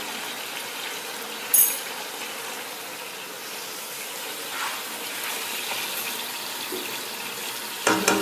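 Potatoes frying in hot oil in a pan, a steady sizzling hiss. There is a sharp click about two seconds in and a clatter near the end.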